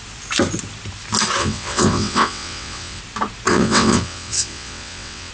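Handling noise on a worktable: a scatter of short clicks and light knocks as small tools and parts are put down and picked up, in two bunches separated by a brief pause.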